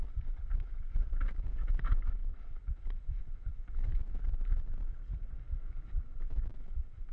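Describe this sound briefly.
Mountain bike descending a dirt forest trail: a steady low rumble of wind on the microphone and tyres over dirt and roots, with sharp knocks and rattles of the bike over bumps here and there.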